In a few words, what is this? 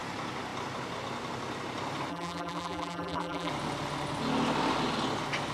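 truck engine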